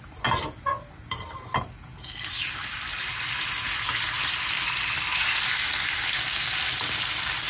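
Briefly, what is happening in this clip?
Chicken breast frying in hot oil in a nonstick pan, sizzling and spattering.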